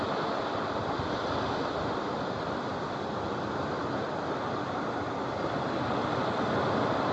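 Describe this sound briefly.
Surf breaking on a sandy shore, a steady wash of noise that swells and eases.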